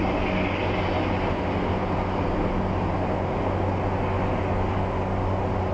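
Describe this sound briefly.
400 hp Cummins ISL 8.9-litre diesel of a motorhome running steadily under load while climbing a long mountain grade, a constant low drone mixed with road and tyre noise.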